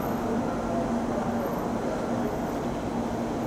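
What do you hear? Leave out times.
Steady city traffic noise from the road below, with a low steady hum that drops out briefly now and then.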